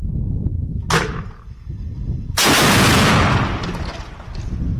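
TOW anti-tank missile fired from its tripod launcher. A sharp crack comes about a second in, then the very loud rushing blast of the launch about a second and a half later, fading away over the next two seconds, over a steady low rumble.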